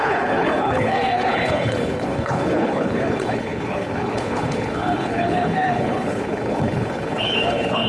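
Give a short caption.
Basketball game in a large echoing gym.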